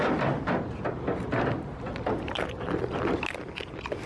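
Young goat nibbling and mouthing close to the microphone: a run of irregular clicks and rustles, with two sharper clicks near the end.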